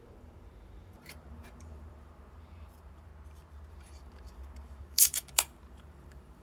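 Light scattered clicks and handling noise, then two loud, sharp clicks close together about five seconds in.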